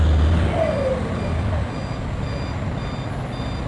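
A truck's reversing alarm beeping at an even rate, over a heavy diesel engine running low, which is strong for the first couple of seconds and then fades down.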